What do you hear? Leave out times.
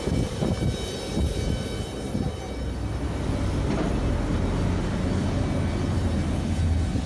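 Steady high-pitched whine and rumble of jet aircraft turbines on an airport apron.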